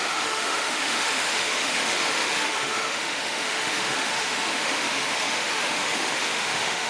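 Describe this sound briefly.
Märklin 3153 HO-scale model of the DB class 120 electric locomotive running on analog power: a steady whir of its motor and gearing, with its wheels running on the metal track.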